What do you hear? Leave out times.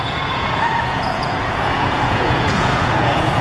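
Busy hall din at a volleyball tournament: balls bouncing on the hardwood courts and many voices talking.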